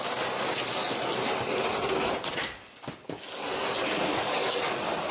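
Wooden roof truss dragged across a concrete floor: a rough scraping in two long pushes, broken by a short pause about three seconds in.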